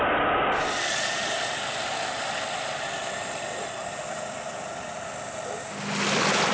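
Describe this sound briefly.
1:14 scale radio-controlled Tatra 130 model truck driving, its drive giving a steady mechanical whine.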